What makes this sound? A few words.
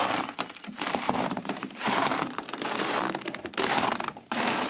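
footsteps in snow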